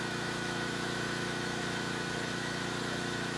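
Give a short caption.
Small engine running steadily at constant speed, with a steady high whine on top.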